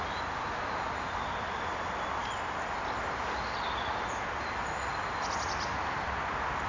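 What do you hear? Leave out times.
Small birds chirping faintly and intermittently over a steady outdoor background hiss.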